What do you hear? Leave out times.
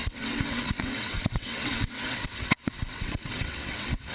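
Enduro dirt-bike engine running under changing throttle along a rough trail, with many sharp knocks and rattles from the bumps.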